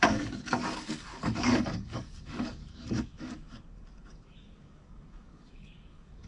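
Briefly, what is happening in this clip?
Hand tools being handled on a wooden panel on a sawhorse table while it is measured and marked: scattered knocks, taps and scrapes on wood, with two longer high trilling sounds and birds chirping outdoors.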